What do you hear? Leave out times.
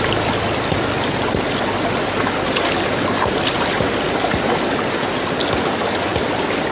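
Shallow stream running over rocks.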